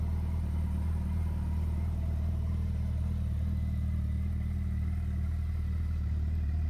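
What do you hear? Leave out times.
Suzuki Hayabusa's inline-four engine idling steadily through a Yoshimura aftermarket exhaust.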